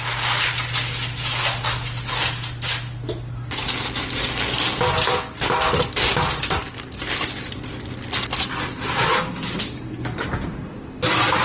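Plastic wrapping and aluminium foil crinkling and rustling, with sharp clinks and knocks from a metal baking pan, as bread is unwrapped onto a foil-lined tray. A steady low hum underneath stops near the end.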